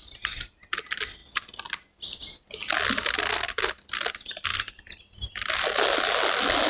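Leather jacket creaking and crackling close to the camera's microphone: a run of faint crackles and clicks, broken by stretches of steady rustling.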